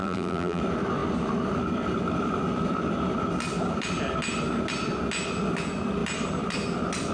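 Three-burner propane gas forge burning with a steady rushing noise. From about three and a half seconds in, a hammer strikes metal on an anvil a little over twice a second, each blow ringing.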